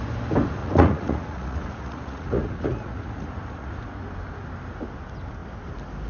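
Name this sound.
car traffic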